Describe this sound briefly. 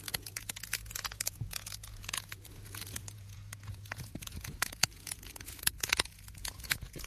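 A small piece of broken glass handled between the fingers close to the microphones, giving dense, irregular crackling and sharp clicks with a few louder snaps.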